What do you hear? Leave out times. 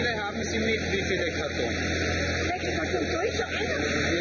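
Several people talking over one another, with a steady low engine hum underneath.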